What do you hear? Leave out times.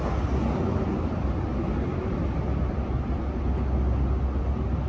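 Departing High Speed Train.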